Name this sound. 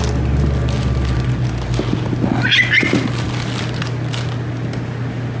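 cat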